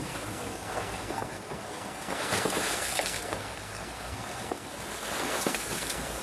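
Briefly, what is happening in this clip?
Fishing boat at sea: a steady low engine rumble under a continuous wash of water against the hull and wind on the microphone, swelling several times.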